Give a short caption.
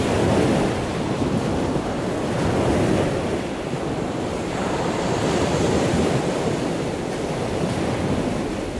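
Sea waves breaking on a beach and washing up the shore.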